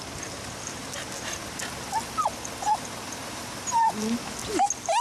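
Shiba inu giving a string of short, high whines that rise and fall in pitch, the excited whining of a dog eager to be greeted. The whines start about one and a half seconds in and come faster and higher near the end.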